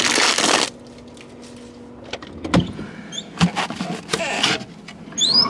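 Handling noise from reaching into a refrigerator: a loud rustle lasting about a second as something is grabbed, followed by scattered clicks and short crinkling squeaks.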